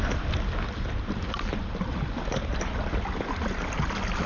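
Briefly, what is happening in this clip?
Small mountain stream rushing and trickling along a narrow grassy channel over stones.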